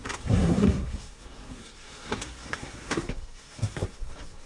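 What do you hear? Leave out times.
Knocks, thumps and rustling of a person moving about and handling things inside a small camper cabin.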